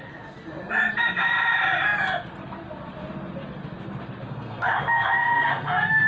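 A rooster crowing twice, each crow a drawn-out pitched call lasting about one and a half to two seconds, with the second crow coming about four seconds in. A low steady hum runs underneath.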